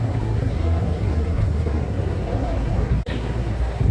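Steady low rumble of coin-operated washing machines running in a laundromat, with a brief dropout about three seconds in.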